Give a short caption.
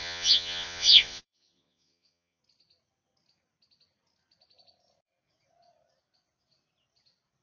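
A short intro of five sharp, falling chirps over a hiss.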